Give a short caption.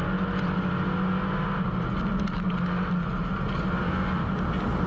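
Street stock race car's engine heard from inside the cockpit, running hard at fairly steady revs through a dirt-track race.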